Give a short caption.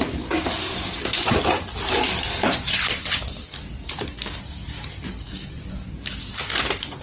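Cardboard packaging and a paper manual being handled while unpacking a sander: irregular rustling, scraping and tapping.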